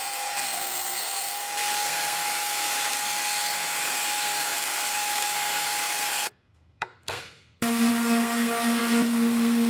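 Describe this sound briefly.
Table saw ripping walnut boards.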